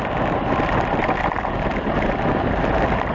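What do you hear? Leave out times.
Steady wind buffeting on a moving camera's microphone, mixed with tyres rumbling and rattling over a gravel track during a fast descent.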